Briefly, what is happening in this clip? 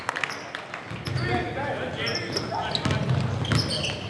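Live basketball game sound: a basketball bouncing on the court, with indistinct shouting and talking from players and spectators.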